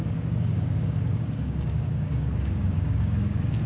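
A steady low hum with a few faint light clicks.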